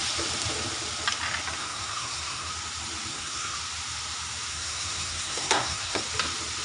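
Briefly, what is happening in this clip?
Shrimp, garlic, onion and tomato sizzling in hot oil in a steel wok while a metal spatula stirs and scrapes the pan.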